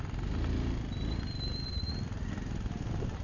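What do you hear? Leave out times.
A motor scooter running while it is ridden along a city street, its engine mixed with passing traffic noise.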